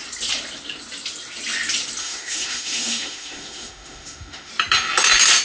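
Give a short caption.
Water running from a kitchen tap into a sink as hands are washed.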